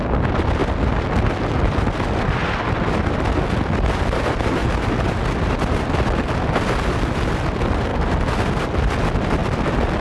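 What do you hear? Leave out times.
Steady low wind rumble on the microphone of a motorcycle camera while a Honda CB150F rides along at speed, drowning out any clear engine note.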